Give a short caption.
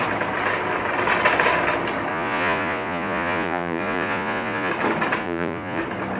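Model helicopter's motor and gear drive running, its main rotor spinning steadily with a whirring drone.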